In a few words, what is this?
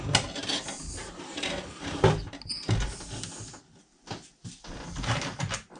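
model train handling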